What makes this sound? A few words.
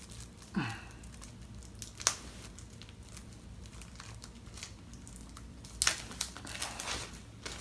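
shrink wrap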